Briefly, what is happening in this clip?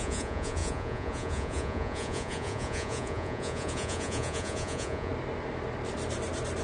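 Hand nail file rasping back and forth across a fingernail, in spells of quick scratchy strokes with a few longer runs of filing.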